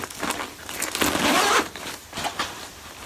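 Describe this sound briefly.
Zipper on a fabric bag being pulled in a few short strokes.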